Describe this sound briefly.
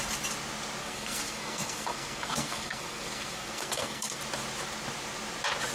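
Scattered knocks and clicks of a hard plastic caliper case being set down and opened on a workbench, over a steady low hum of room noise.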